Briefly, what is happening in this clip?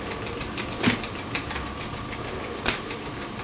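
Scissors cutting through heavy packing tape on a cardboard box, giving irregular sharp snips and clicks with rustling cardboard in between.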